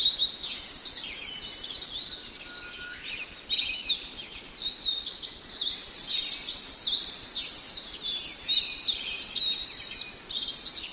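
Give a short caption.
Dense chorus of rapid, high-pitched falling chirps from wild birds in forest, swelling and fading in waves.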